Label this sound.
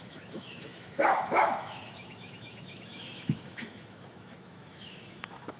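dog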